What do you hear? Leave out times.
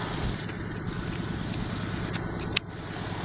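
Vought F4U Corsair's Pratt & Whitney R-2800 radial engine running at low power on landing approach, a steady low drone.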